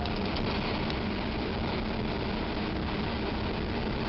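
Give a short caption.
Staten Island Railway train running, heard from inside the passenger car: a steady rumble of wheels on rail with motor hum.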